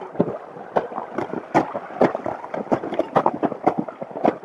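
Footsteps on glacier ice: a quick, uneven run of sharp crunching clicks, about two or three steps a second.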